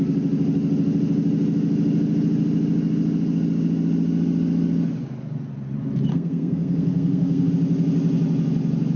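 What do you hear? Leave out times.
Western Star truck's Cummins ISX diesel on the Jacobs engine brake, loud and steady.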